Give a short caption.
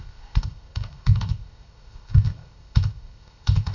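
Typing on a computer keyboard: irregular clusters of keystrokes separated by short pauses.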